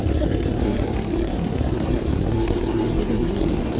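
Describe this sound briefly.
Racing go-kart's single-cylinder Predator engine running hard under the onboard camera, its note dipping and rising slightly as the revs change around the track.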